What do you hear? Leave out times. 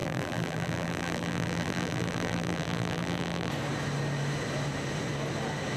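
BTS Gold Line rubber-tyred automated people-mover train running along the elevated concrete guideway, a steady mechanical rolling noise with a constant low hum throughout.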